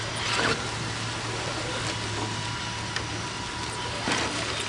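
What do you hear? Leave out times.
An Axial SCX10 RC crawler driving through dry leaf litter: its tires crunch and crackle the leaves and twigs in several short bursts.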